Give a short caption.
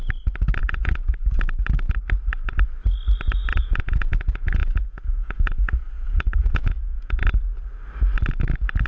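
Downhill mountain bike racing down a rough dirt track, heard through a helmet-mounted camera: a constant dense rattle of knocks and impacts over a heavy low rumble.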